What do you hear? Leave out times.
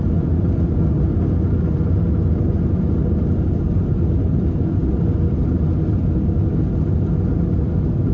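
Airbus A320 jet engines at takeoff thrust, with the rumble of the takeoff roll along the runway, heard from inside the cabin.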